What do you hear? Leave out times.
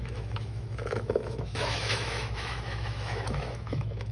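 A hand sweeping and pressing through loose crushed Ajax and Tydbol cleaning powder in a plastic tub. It makes repeated, irregular gritty scraping strokes as the palm and fingernails drag the powder across the tub's floor.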